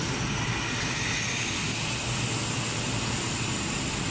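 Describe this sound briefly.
A twin-head glass drilling machine for stove glass running steadily: a constant low hum under a loud hiss.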